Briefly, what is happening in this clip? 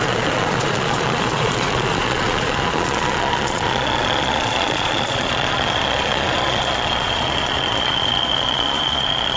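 Log truck's diesel engine running steadily.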